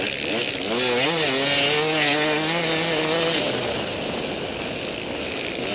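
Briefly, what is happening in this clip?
Two-stroke enduro dirt bike at full throttle, revving up and falling back again and again as the rider accelerates, shifts and brakes along the trail. Wind rushes across the microphone.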